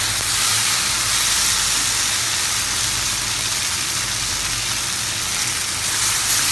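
Tomato and onion masala with chilli powder sizzling in a nonstick pan as a spatula stirs it: a steady frying hiss, with a low hum underneath.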